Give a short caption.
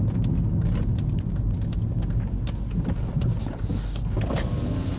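A 2005 Ford Escape with its engine running as it creeps forward a short distance, with scattered light clicks.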